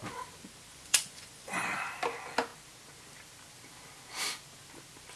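A few sharp crisp snaps and short crunches from MRE crackers being broken and eaten, the loudest crunch a little after a second in.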